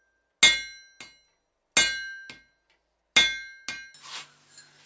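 Blacksmith's hammer striking hot iron on an anvil: three heavy, ringing blows about 1.3 seconds apart, each followed by a lighter tap. About four seconds in the sound changes to faint clinking over a low hum.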